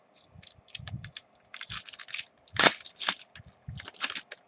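Wrapper of a trading card pack crinkling and tearing as it is opened by hand: a run of short, sharp crackles, the loudest tear about two and a half seconds in.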